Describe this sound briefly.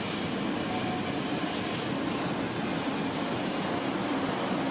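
A Regio 2N double-deck electric train (Z 57000) pulling away from the platform and gathering speed.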